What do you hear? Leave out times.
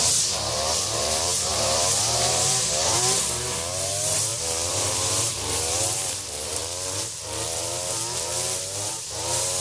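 Several two-stroke petrol brush cutters running, their engines revving up and down over and over as they cut grass.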